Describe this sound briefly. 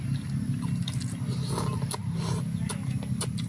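A steady low engine hum, like a motor idling, under many sharp clicks and crackles of shrimp shells being peeled and food being chewed.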